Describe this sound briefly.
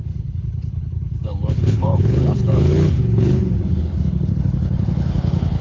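Can-Am Maverick Sport side-by-side's engine revving up and down in repeated surges while driving through mud.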